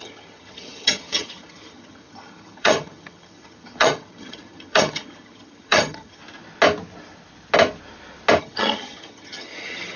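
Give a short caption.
Sharp metallic clicks and clinks of screws and hand tools against the machine's metal parts as they are fitted by hand.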